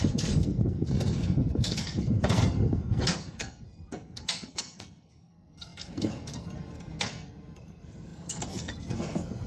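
Metal hand truck rattling as it rolls over paving stones, with sharp clanks and knocks as it is set against a refrigerator and the fridge is tipped back onto it. The sound goes quiet for a moment about halfway through.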